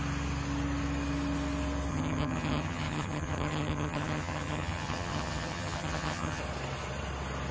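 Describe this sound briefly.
EvoQuip Colt 800 tracked mobile screener's diesel engine running steadily as the machine moves on its tracks, with a deep, even hum and a higher hum that comes and goes.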